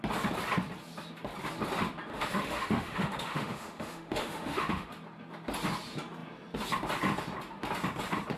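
Gloved punches landing on a heavy bag in fast flurries, starting about a third of half a second in, with short breaks between combinations.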